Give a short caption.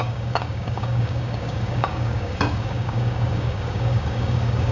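A slotted spoon stirs minced chicken and chorizo frying in a stainless steel wok, clicking and scraping against the metal now and then over a steady sizzle. A low hum runs underneath.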